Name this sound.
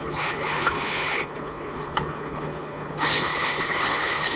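aerosol spray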